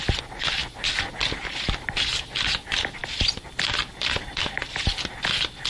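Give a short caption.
Tarot deck being shuffled by hand.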